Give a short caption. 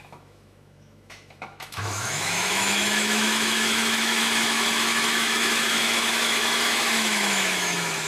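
Moulinex centrifugal juicer running empty: a couple of switch clicks.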